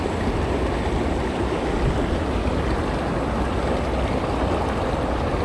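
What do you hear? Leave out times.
Shallow, rocky small river rushing steadily over stones.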